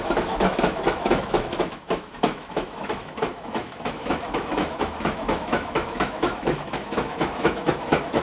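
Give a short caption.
Weilan BabyAlpha robot dog walking: its leg servos whir, with a quick, regular ticking of steps.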